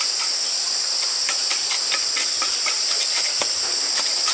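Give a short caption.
Insects chirring steadily in a high, shrill chorus.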